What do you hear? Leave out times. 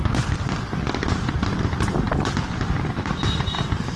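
Aerial fireworks display: a rapid, irregular barrage of shell bursts banging over a continuous low rumble.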